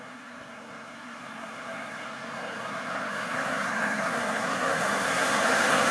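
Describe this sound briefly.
A bus's engine and tyre noise building as it drives past close by, over a steady engine hum.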